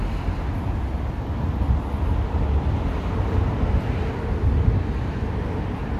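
Steady city street noise: passing road traffic, with a low rumble that stays even throughout.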